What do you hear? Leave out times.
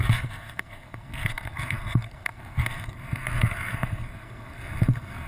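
Skis turning down a steep snow slope, heard through a helmet-mounted GoPro: uneven swishes of the ski edges scraping the snow, swelling and fading with each turn, mixed with scattered sharp knocks and clicks.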